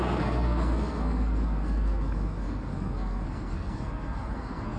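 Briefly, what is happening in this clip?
A car passing on the street.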